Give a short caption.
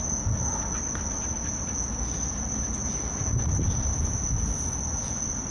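Crickets chirring in a steady high-pitched drone, under two dogs playing on dirt: some panting, a few short sharp knocks and a brief cluster of thuds from paws and bodies scuffling.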